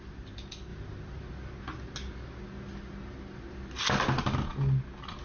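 A few light plastic clicks as a Beyblade is fitted onto a string launcher. About three and a half seconds in comes a loud burst of rapid clicking as the launcher's pull cord is ripped and the top drops into the plastic stadium, followed by lighter clicks and rattles as the top spins in the stadium.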